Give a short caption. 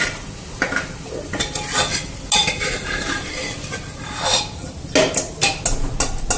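Perforated metal spoon scraping and clinking against the inside of a pressure cooker while fried onions are lifted out of hot oil, over a faint sizzle of the oil.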